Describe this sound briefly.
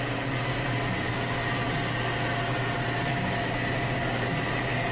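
Anca Fastgrind 5DX CNC tool and cutter grinder running: a steady whirring hum with several held tones.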